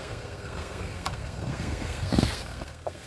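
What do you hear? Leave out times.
Off-road 4x4's engine running with a steady low rumble as it drives through snow.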